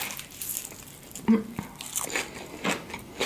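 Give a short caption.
A bite into a crispy puff pastry glazed with maple syrup and pecans.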